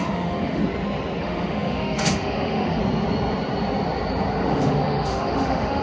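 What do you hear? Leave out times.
Keisei 3100-series electric train running at speed, heard from inside the leading car: steady wheel-on-rail running noise with a faint high whine that rises slowly in pitch, typical of traction motors as the train gains speed.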